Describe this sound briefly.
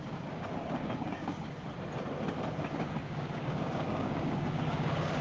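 GO Transit train of bilevel coaches passing.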